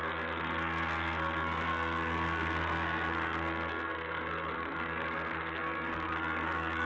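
Paramotor engine and propeller running steadily at cruise power in flight, a loud, even drone with a strong low hum.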